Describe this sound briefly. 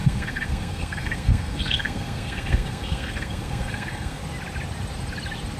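Birds chirping: a steady run of short, quick calls, busier and higher-pitched in two stretches. Several bursts of low rumble are the loudest sounds.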